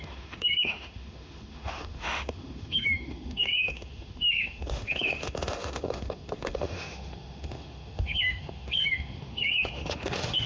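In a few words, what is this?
bird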